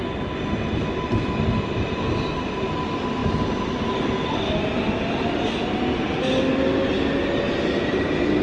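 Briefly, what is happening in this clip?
Kawasaki R142A subway car running through a tunnel, heard from inside the car: a steady rumble of wheels on rails with several whining tones that hold or shift slowly in pitch.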